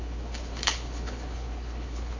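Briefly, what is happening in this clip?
Cloth diaper cover and insert being handled: a few short fabric rustles spread across the moment.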